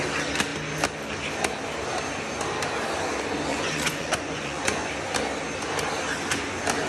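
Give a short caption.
Vacuum cleaner running steadily while its floor nozzle is pushed along stair treads, with many short sharp knocks as the nozzle and wand bump against the steps.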